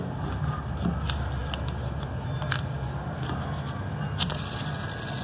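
Lined notebook paper rustling and crinkling as it is folded and pressed by hand, with a few sharp taps, over a steady low hum.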